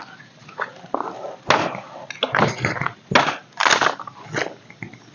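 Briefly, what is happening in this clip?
Bamboo poles being cut and broken.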